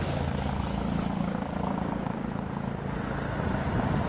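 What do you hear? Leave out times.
Police helicopter, a Eurocopter EC135 with a shrouded tail rotor, circling overhead: a steady drone of rotor and turbine.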